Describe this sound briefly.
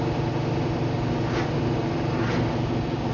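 Ford F100's 429-cubic-inch small-block Ford V8, fitted with Boss 429-style hemi heads, running at a steady cruise, heard from inside the cab while driving.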